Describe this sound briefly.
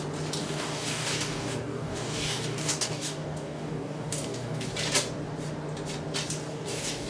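Sheets of paper rustling and crinkling now and then as they are unfolded and leafed through, over a low steady hum.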